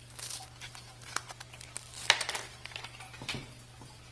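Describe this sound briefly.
Scattered small clicks, taps and crinkles of hand work on a wristwatch and a coin-cell battery blister pack: the plastic-and-foil pack crinkling as a CR2016 cell is pushed out, and small parts clicking on a wooden table.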